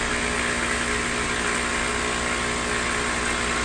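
A steady low electrical hum over a faint hiss, unchanging throughout, with no distinct event.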